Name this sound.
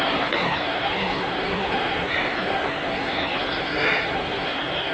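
crow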